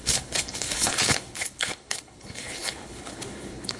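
Tarot cards being handled: a quick run of flicks, taps and rustles in the first two seconds, thinning out after.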